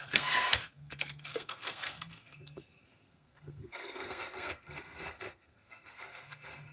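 Thin cardboard carton being handled and rustled on a wooden table, then, from about four seconds in, a pointed tool scratching over the printed paperboard in short strokes.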